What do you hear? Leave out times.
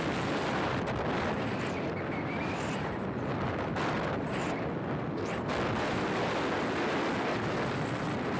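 Steady, loud wind buffeting the microphone of a moving vehicle on a dirt road, with the vehicle's engine and tyre noise running beneath it.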